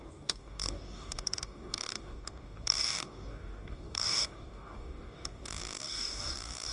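Centrepin reel's ratchet check clicking in short bursts as the spool turns while a hooked trout is played. Near the end comes one longer run of clicking lasting about a second and a half.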